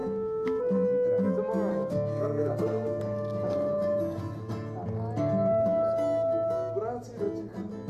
vernisage on Ukradená galerie calm deep autumn midnight - vernisage on Ukradená galerie calm deep autumn midnight
Every last Sunday of the month in the midnight there is an opening in Stolen gallery in Český Krumlov